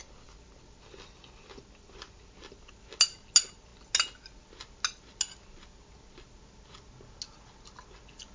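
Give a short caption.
Chewing and biting on pomegranate seeds, with a metal spoon clicking against a glass bowl.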